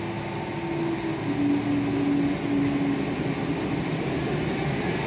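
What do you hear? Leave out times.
Jet airliner engines spooling up to takeoff thrust, heard inside the cabin.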